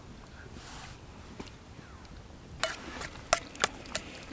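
Metal spoons clinking and scraping against steel soup bowls, a quick run of five or six sharp, ringing clinks past the middle.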